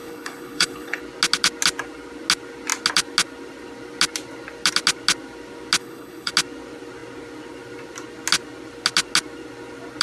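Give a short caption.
Front-panel buttons on a Samsung monitor clicking sharply as they are pressed over and over, often in quick pairs or runs with short pauses, each press stepping a menu setting. A steady hum sits underneath.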